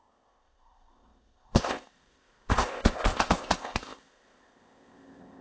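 Duck hunters' shotguns firing at incoming birds. A single shot comes about one and a half seconds in, then a rapid volley of about eight shots from more than one gun over roughly a second and a half.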